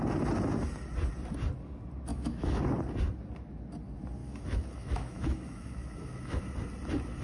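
Red-hot iron rod burning a hole through a workpiece: a faint hiss with scattered crackles and clicks.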